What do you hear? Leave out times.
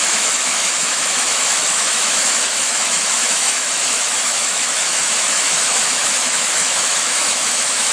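Small waterfall pouring over rock into a pool: a steady, unbroken rush of falling water.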